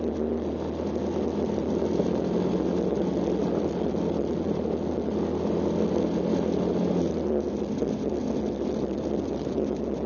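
Kawasaki KLX125's single-cylinder four-stroke engine running steadily while the bike rides over a gravel track, its note mixed with a dense rumble of tyre and wind noise. The engine tone changes about seven and a half seconds in.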